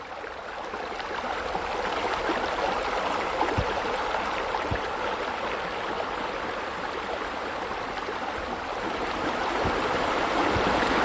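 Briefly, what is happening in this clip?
Running, splashing water of a pool water feature, streams spilling from a raised wall into the pool.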